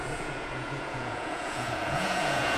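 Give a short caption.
Turbine-powered scale model Eurocopter H145 helicopter in flight, its turbine and rotor running steadily.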